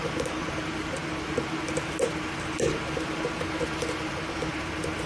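Lock pick and tension wrench working the pins of a brass pin-tumbler lock cylinder under light tension: faint small metallic clicks, with two sharper clicks a little over two seconds in, about half a second apart.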